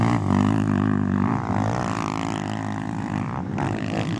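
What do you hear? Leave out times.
Several racing quad bikes (ATVs) revving hard on a dirt motocross track, their engine pitch repeatedly rising and falling as they accelerate and back off.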